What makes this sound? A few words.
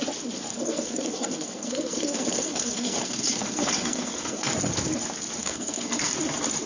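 pigeon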